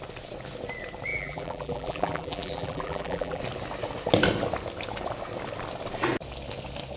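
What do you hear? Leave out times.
Thick kadai paneer gravy simmering and bubbling in a pan, stirred with a metal spoon that clicks against the pan a few times.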